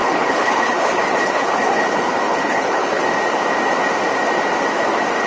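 Steady hiss of background noise with a thin, steady high whine running through it; no thunderclap.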